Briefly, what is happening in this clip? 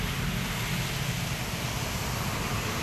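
Road traffic on a wet street: motorcycle and bus engines going by close, over a steady loud hiss of tyres on wet asphalt.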